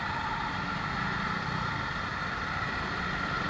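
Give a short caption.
Traffic noise in a slow city jam: motorcycle and auto-rickshaw engines running at low revs close by, a steady low rumble.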